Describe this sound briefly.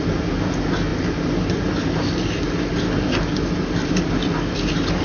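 Teaspoon scraping the soft flesh out of halved kiwi skins, with soft wet squishing and a few light clicks of the spoon, over a steady low hum.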